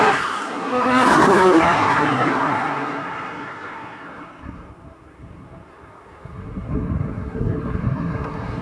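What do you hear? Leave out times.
Performance cars driven hard, an Audi S3 among them. First an engine revs up through the gears with quick shifts. After a sudden cut, cars rush past at speed several times, each pass swelling and fading away.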